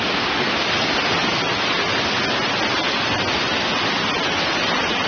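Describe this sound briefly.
Floodwater rushing through a flooded subway station: a steady, dense rush of water.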